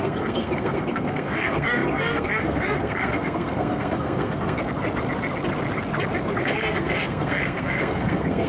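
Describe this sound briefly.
A large flock of mallards quacking and chattering on the water as a continuous babble.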